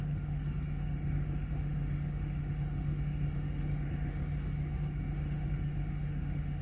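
Steady low hum, with a few faint ticks of metal lock picks working in a padlock's keyway.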